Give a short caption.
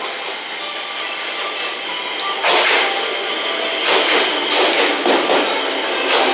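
JR West 221 series electric multiple unit running past at the platform: a steady rolling rumble.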